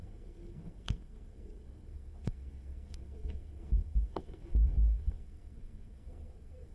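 Sharp clicks and knocks of hard LEGO plastic parts, about half a dozen spread out one at a time, with the heaviest knocks a little past the middle, over a low steady hum.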